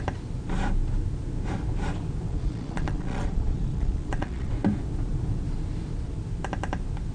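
Computer mouse and keyboard clicks while editing on screen, several coming in quick clusters of three or four, with one sharper knock a little after four and a half seconds in.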